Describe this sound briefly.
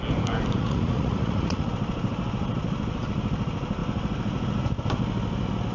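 Go-kart engine running steadily as the kart drives around a track, heard from the driver's seat.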